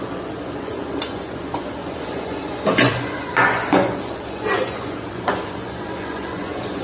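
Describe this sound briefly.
Boiled potatoes tipped from a steel bowl into a metal pan of chickpea gravy.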